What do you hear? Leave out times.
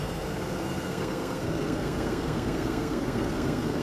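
Grasso RC 911 ammonia reciprocating compressor and its electric drive motor running steadily: a dense mechanical clatter over a low hum.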